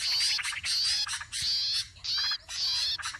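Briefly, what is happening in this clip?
Many small songbirds chirping, trilling and chattering over one another in a dense, noisy chorus with fast rasping notes. This is a 'pikat' bird-lure recording, a busy small-bird call mix played to draw wild birds in.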